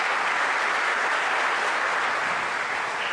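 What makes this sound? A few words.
applause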